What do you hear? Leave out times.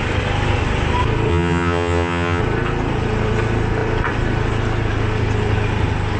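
Street ambience dominated by a steady low hum of traffic, with a few faint clicks and short tones over it.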